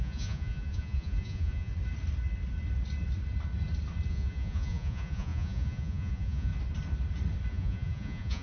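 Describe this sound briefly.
Freight train of covered hopper cars and boxcars rolling past at close range: a steady low rumble of steel wheels on rail.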